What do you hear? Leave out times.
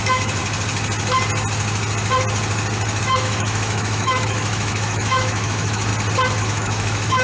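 Steady low drone of a 1991 Chevy C-1500 pickup heard from inside the cab at about 45–50 mph: engine and road noise.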